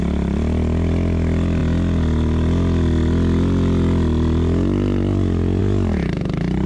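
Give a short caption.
Chinese 250 cc enduro motorcycle engine running under varying throttle while being ridden, its pitch rising and falling.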